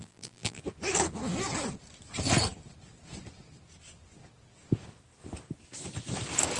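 Canvas bag being handled: a zipper pulled and the fabric rustling, in several short bursts.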